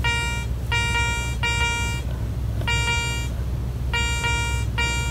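Garrett Ace 300 metal detector giving its target tone: seven short beeps of about half a second each, all at the same pitch, as a copper penny is swept past the search coil about six inches away.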